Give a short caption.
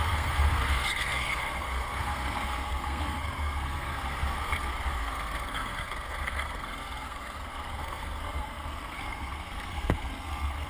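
Onboard sound of a racing kart at speed: its engine running under load through the corners, with wind rushing over the microphone.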